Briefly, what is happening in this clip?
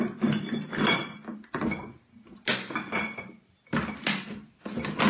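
Glass beer bottles knocking and clinking against each other and against a large plastic jug as it is handled and shifted on a table. The clinks come in irregular clusters, some with a brief ringing, over a steady low hum.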